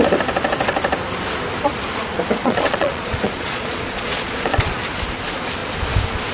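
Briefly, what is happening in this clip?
Chickens clucking in short, scattered bursts.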